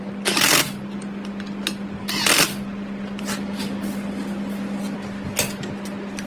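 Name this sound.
motor parts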